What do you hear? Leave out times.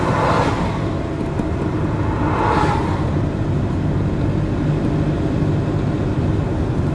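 Steady low road-and-engine rumble inside a moving car's cabin.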